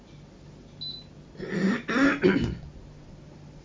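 A man clearing his throat in two rough bursts about halfway through, preceded by a brief high beep about a second in.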